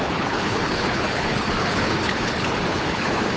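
Rocky river rushing steadily over stones, with a few faint crackles from a small wood fire.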